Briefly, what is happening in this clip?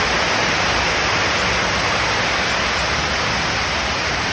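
Steady rushing of the 9/11 Memorial reflecting pool's waterfall, water pouring down the pool's walls into its central void.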